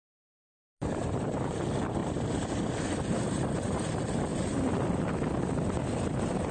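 Wind rushing over the microphone of a camera on a moving motorcycle, with engine and road noise underneath. It cuts in abruptly about a second in, after silence, then stays steady.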